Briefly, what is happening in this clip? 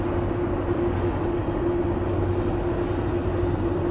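Ship diesel engines droning steadily across the water, a constant hum over a low rumble.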